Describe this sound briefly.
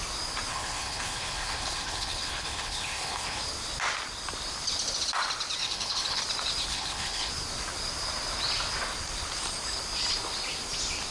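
Steady high-pitched chorus of insects chirring.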